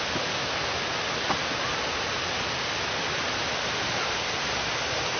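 Steady rush of water from the garden's fountains, an even hiss with a couple of faint clicks over it.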